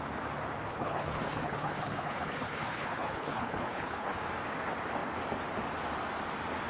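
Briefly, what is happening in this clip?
Road traffic on a busy city street: a steady wash of tyre and engine noise.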